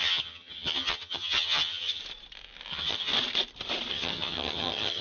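Footsteps crunching in dry snow in deep frost, about −40 °C, over hummocky river ice. Loud crunches come roughly once a second, with crackling in between.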